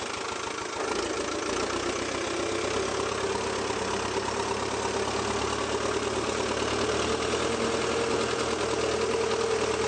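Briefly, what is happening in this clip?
An old Valmet 86 ID tractor's diesel engine runs steadily at low throttle, pushing a front blade through brush.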